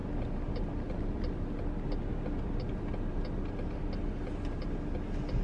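Steady road and engine noise inside a moving minivan's cabin, with the turn-signal indicator ticking evenly about three times every two seconds.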